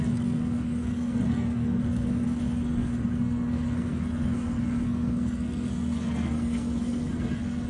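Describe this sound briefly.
ODB LCT650 leaf vacuum running steadily, its engine and fan giving a constant hum, while dry leaves are sucked up the intake hose with scattered crackles.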